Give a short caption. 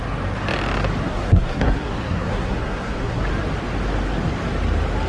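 Rain falling steadily on pavement and grass, an even hiss of rain.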